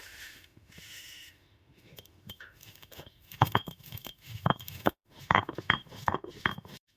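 Hard kitchenware clinking and knocking as it is handled: a run of sharp knocks with a light ring, most of them in the middle of the stretch.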